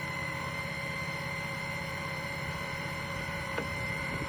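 Truck-mounted well-drilling rig running under hydraulic operation, with a steady engine-and-pump drone and a steady high whine, as a hydraulic cylinder on the mast extends. A light click a little before the end.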